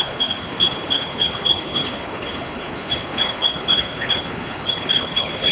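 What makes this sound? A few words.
chirping animal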